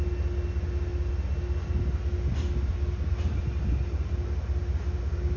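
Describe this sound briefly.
Passenger train running at close range: a steady heavy rumble with a constant low hum, faint high wheel squeals and a few sharp clicks from the rails.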